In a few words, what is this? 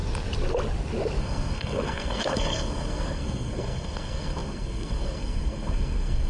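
wind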